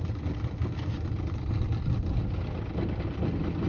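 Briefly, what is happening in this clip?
Outboard motor on a jon boat running slowly at low throttle, a steady low drone.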